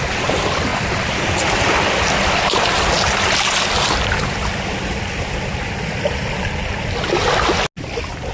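Shallow sea water washing gently over a sandy shore, a steady wash with a brief dropout about eight seconds in.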